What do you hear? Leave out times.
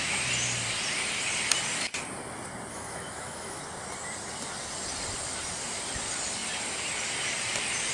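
Steady outdoor background noise with faint, scattered bird calls from a perched flock.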